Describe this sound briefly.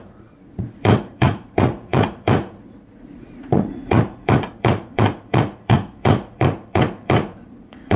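A jeweler's chasing hammer, its ball face tapping copper wire on a steel bench block to hammer-texture a scalloped edge.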